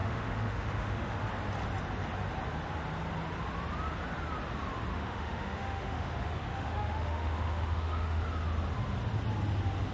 Recording of late night ambience in the suburbs, featuring distant cars, sirens, dogs and some wind through the trees.
This one feels ominous and vaguely unsafe, with a howling dog and distant revving car.
Recorded in Brisbane, Australia with a BP4025 microphone and ZOOM F6 floating-point recorder.